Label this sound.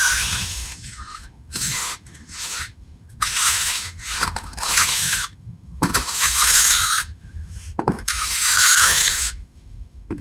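trowel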